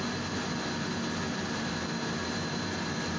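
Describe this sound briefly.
Steady whir of running machinery, with a constant high whine over it and no change in level.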